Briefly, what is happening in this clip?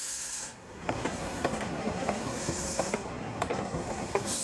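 Ontario Northland Northlander passenger cars rolling past at close range as the train pulls out, steel wheels clicking over the rail joints under a steady rumble and hiss. The sound drops away briefly a few times.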